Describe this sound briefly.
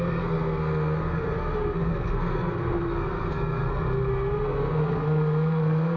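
IMCA Sport Mod race car engine running hard on a dirt oval, one engine dominant and loud, its pitch sinking and climbing several times with the throttle.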